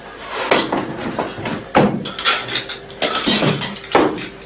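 Crockery and cutlery clattering: about half a dozen sharp knocks and clinks, the loudest about two seconds in, with a faint ringing tone after one of the later strikes.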